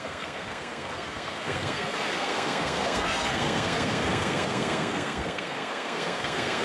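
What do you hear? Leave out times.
Sea waves breaking and washing over a boulder shore.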